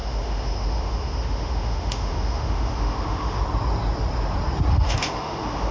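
Insects, likely crickets, chirping in a steady high drone over a low steady rumble, with a short thump about four and a half seconds in.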